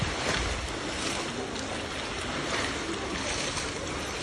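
Steady rush of moving water, with low buffeting on the microphone about the first second.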